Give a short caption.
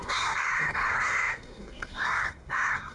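A flock of house crows cawing, many calls overlapping in bouts of several caws with short gaps between. A few low thumps stand out.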